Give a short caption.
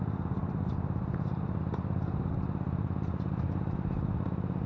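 Steady low rumble of strong wind buffeting the camera's microphone, with a few faint, thin ticks of tennis balls being struck by rackets during a rally.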